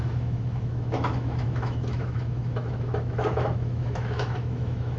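Scattered light clicks and taps of small tools and parts being handled on a steel workbench, over a steady low hum.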